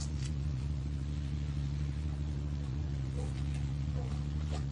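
An engine running steadily: a low, even drone with no change in pitch, and a few faint clicks over it.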